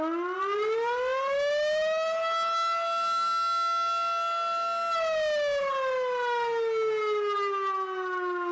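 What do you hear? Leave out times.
Federal Signal Model 5A fire siren sounding a wail.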